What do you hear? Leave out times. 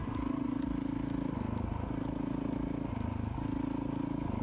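Motorcycle engine running at a steady pitch under way.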